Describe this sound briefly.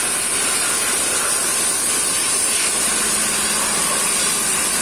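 Continuous hiss of a dry abrasive sandblasting gun blasting an aluminium BSA motorcycle crankcase inside a blast cabinet, steady throughout, over a steady machine hum. This is the pre-clean before vapour blasting.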